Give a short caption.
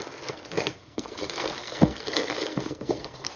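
Plastic packaging crinkling and cardboard boxes rubbing as packed parts are shifted inside a shipping box.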